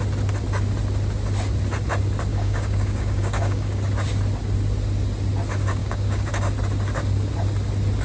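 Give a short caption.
Pen writing Chinese characters on a sheet of paper: quick, irregular scratches and taps of the pen tip as each stroke is made, over a steady low hum.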